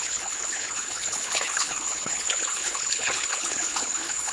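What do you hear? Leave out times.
Flowing stream water, with a steady high-pitched tone over it and many small scattered clicks and rustles.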